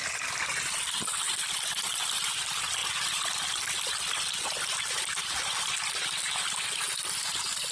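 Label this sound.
flowing water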